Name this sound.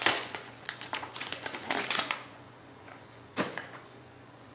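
blister pack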